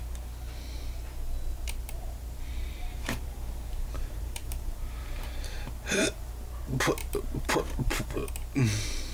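Computer mouse and keyboard clicks at a desk: scattered sharp clicks, bunched and loudest in the later part, with soft breath noises between them over a steady low hum.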